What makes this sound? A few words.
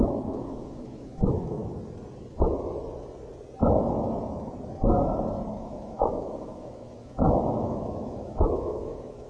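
thuds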